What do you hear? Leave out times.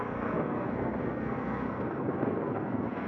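KTM 640 Adventure's single-cylinder engine running steadily while the motorcycle is ridden.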